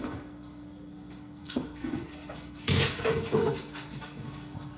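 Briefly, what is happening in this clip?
A dog tipping a plastic slow-feeder bowl on a tile floor.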